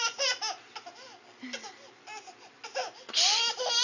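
A baby laughing in runs of quick, high-pitched laughs, with a breathy squeal and the loudest run near the end.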